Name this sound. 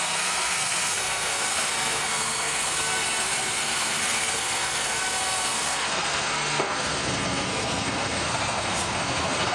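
sawmill saw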